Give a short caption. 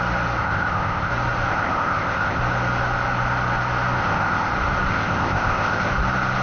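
Steady driving noise of vehicles at motorway speed: tyres rolling on asphalt with a low, even hum and no revving.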